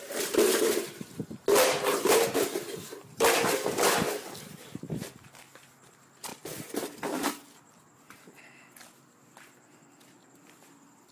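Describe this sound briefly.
Old computer hardware being smashed.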